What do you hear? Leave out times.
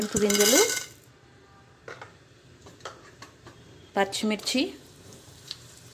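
Tempering ingredients (chana dal, cumin, green and dried red chillies) dropped into hot oil in a nonstick frying pan.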